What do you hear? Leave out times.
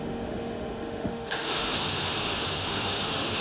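Electric arc welding on a steel narrowboat hull side.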